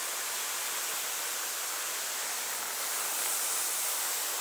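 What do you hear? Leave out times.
Voile Hyper V6 BC fish-scale skis hissing steadily through powder snow on a downhill run, with little of the singing that fish-scale bases can make.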